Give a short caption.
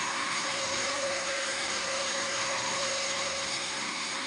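Upright vacuum cleaner running steadily as it is pushed over carpet: a constant motor whine over a rushing hiss, swelling and easing slightly as it moves back and forth.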